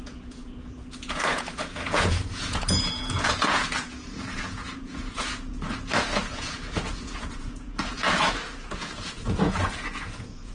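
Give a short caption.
A boxed set of plates being handled and unpacked: an uneven run of rustles, scrapes and knocks from the packaging.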